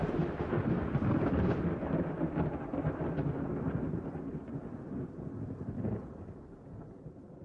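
A thunderclap that opens with a sharp crack, then a long rolling rumble that slowly fades away, with rain falling throughout.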